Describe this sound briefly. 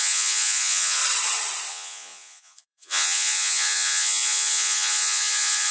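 Handheld router with a 3/8-inch roundover bit running and cutting the edges of a wooden board, four runs in all.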